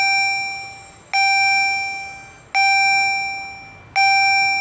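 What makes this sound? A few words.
level crossing bell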